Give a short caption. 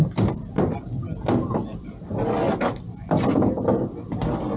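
Irregular knocks and thumps of a pump hose being gathered up and of footsteps on a boat deck and wooden dock.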